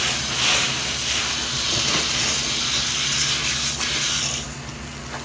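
Tap water running into a sink of soap foam while a large soapy sponge is squeezed and scrubbed, giving wet squishing sounds. About four and a half seconds in, the hiss of the water dulls for about a second, then returns. A faint steady hum lies underneath.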